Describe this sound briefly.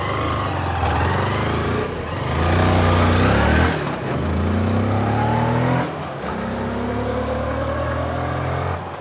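Motorcycle engine revving as it is ridden hard.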